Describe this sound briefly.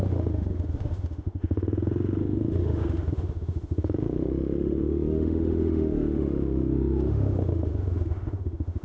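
Honda Grom (MSX125) air-cooled 125cc single-cylinder four-stroke engine being ridden over a rough dirt track. It revs up and drops back again and again as the throttle is worked, with occasional knocks and clatter from the bike over the bumps.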